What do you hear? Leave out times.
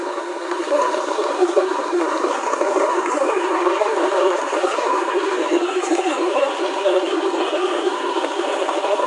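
JCB 3DX Eco backhoe loader's diesel engine running steadily under load while the backhoe digs and loads soil, with rattling and clanking from the arm and bucket.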